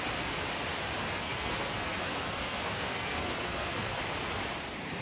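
A waterfall's steady rushing hiss, easing slightly about four and a half seconds in.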